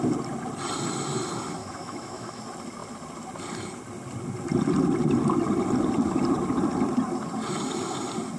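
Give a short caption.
Scuba diver breathing through a regulator underwater, with a short hiss on each inhalation and a long low rumble of exhaled bubbles. About three breaths repeat in a slow cycle.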